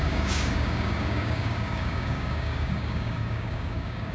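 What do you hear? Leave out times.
Class 66 diesel locomotive's two-stroke V12 engine (EMD 710) pulling away from a stand.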